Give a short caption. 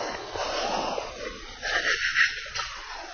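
Hands rolling a strand of semolina pici dough back and forth on a floured wooden board.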